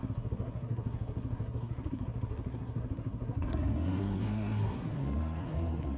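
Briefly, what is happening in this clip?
Yamaha Raptor 700R quad's single-cylinder four-stroke engine running on a dirt trail.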